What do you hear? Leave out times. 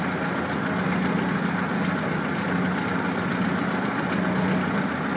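Car engine idling steadily, an even hum.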